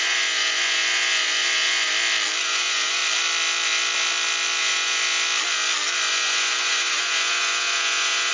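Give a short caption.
Loader tractor's diesel engine running steadily at idle, its pitch wavering briefly a few times.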